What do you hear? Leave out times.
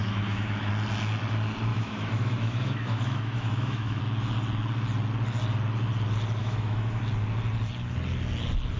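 Volvo BM 810 Turbo tractor's turbodiesel engine running hard under heavy load while pulling a plough at speed.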